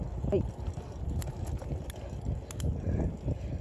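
Bicycle rolling along asphalt: a steady low rumble of tyre and wind noise on the microphone, with a few faint, light clicks from the bike.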